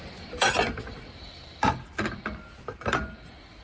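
Dinner plates being set down on silver chargers: several sharp clinks and knocks, the loudest about half a second in, some with a short ring.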